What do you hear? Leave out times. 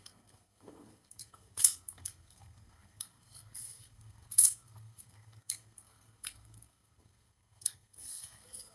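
Close-miked eating sounds: wet smacks and sharp clicks of lips and chewing as rice and fish curry are eaten by hand, coming irregularly, several of them loud.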